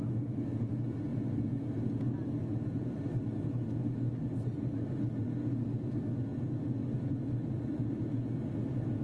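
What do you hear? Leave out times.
Steady cabin drone of an ATR 42-600's Pratt & Whitney PW127 turboprop engines and six-blade propellers in the climb just after takeoff: an even, low hum with a few fainter steady tones above it.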